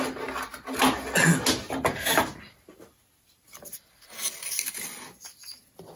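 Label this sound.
wood handling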